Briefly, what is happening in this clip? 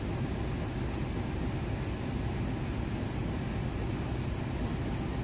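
Steady low drone of idling train engines at a railway station, with a light hiss over it and no distinct events.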